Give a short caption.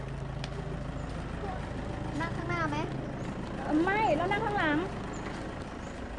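Vehicle engine idling with a low, steady hum through most of the stretch, under a few short bursts of talk.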